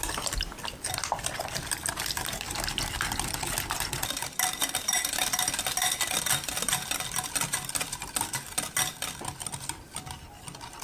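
Stainless wire whisk beating cheesecake batter of cream cheese, sour cream and heavy cream in a glass bowl: rapid clicking of the wires against the glass, which stops abruptly near the end.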